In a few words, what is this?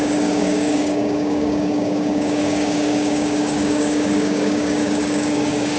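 grinder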